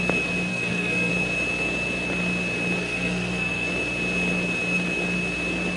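Steady high pure tone of a plate set vibrating by a crystal oscillator, strewn with sand and lycopodium powder, holding one pitch throughout over a low hum.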